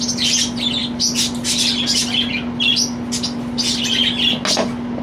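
Budgie chirping and chattering in quick, irregular short calls, with one louder, sharper sound about four and a half seconds in.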